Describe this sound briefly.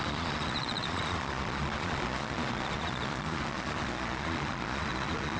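Steady evening ambience of distant city traffic, with crickets trilling faintly now and then.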